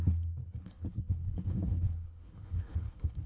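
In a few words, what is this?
pliers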